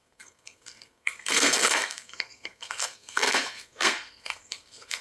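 A deck of tarot cards being shuffled by hand in several short rustling bursts, with a sharp snap of cards about four seconds in.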